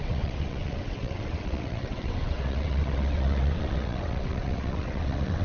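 Steady low rumble of road traffic, with cars passing close by.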